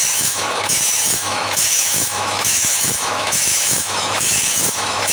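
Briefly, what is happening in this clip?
Automatic bandsaw-blade sharpening machine grinding the teeth of a sawmill bandsaw blade: the abrasive wheel hisses against the steel in an even, repeating cycle as the feed pawl steps the blade along tooth by tooth, over the steady hum of its electric motor.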